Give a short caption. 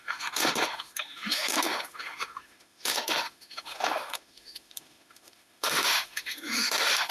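Kale leaves being plucked by hand, snapping off their stalks: a series of irregular sharp snaps with leaf rustling between them.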